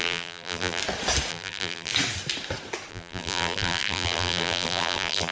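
A large bread knife sawing through packing tape on a cardboard box: light scrapes and knocks on the cardboard at first, then a run of quick, irregular rasping strokes from a little past halfway as the blade cuts along the tape.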